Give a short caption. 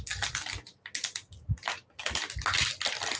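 Wrapper of a 2016-17 Panini Excalibur basketball card pack crinkling and tearing as it is ripped open and the cards are pulled out.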